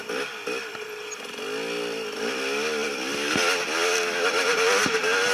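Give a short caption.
Dirt bike engine running close by, its revs rising and falling in blips as it is ridden slowly through brush, with a few clattering knocks.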